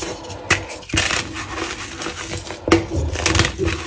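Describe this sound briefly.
Dyed gym chalk crushed and crumbled by hand, with irregular dry crunches and crackles as the blocks break apart in the fingers.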